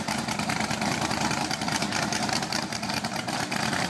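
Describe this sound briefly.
Hot rod engine rumbling with fast, even firing pulses as the red 1930s coupe pulls away.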